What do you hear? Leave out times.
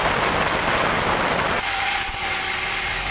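Sawmill band saw ripping lengthwise through a wet petai log.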